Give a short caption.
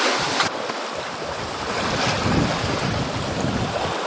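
Wind buffeting the microphone over the rush of sea water, aboard a sailing yacht under way.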